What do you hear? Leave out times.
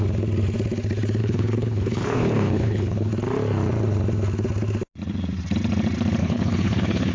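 Motorcycles with BSS aftermarket exhausts giving the 'helikopter' exhaust note, one clip after another. First an engine is revved up and down.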